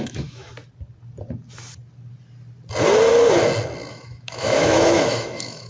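Handheld electric blower, hair-dryer type, run in two short bursts of about a second each; its motor pitch rises as it spins up and falls as it runs down each time. Handling noise near the start.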